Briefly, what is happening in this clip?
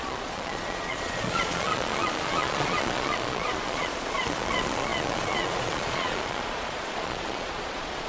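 Ocean surf washing steadily on the shore.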